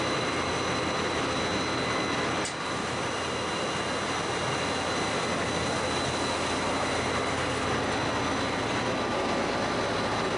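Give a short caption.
Komori Lithrone sheetfed offset printing press running steadily, a dense mechanical rumble with a thin high whine held over it.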